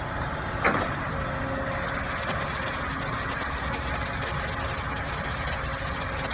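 Case long-reach excavator's diesel engine running steadily as it lifts weed and debris out of a river, with a short falling squeal about half a second in.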